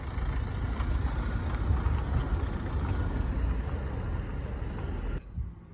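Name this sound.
van engine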